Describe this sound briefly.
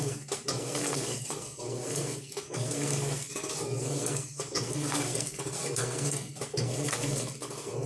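Electrolux LM08 8 kg top-loading washing machine agitating a wet load.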